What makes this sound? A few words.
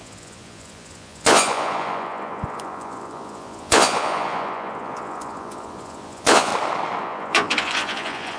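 pistol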